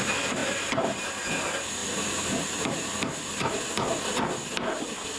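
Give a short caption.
Claw hammer tapping nails into wooden planks: a series of light, irregular strikes over a steady hiss.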